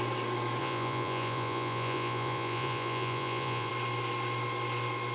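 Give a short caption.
Proxxon FD 150/E mini lathe running steadily with an even motor whine and hum while a high-speed steel parting tool is fed in to cut off a thin rod.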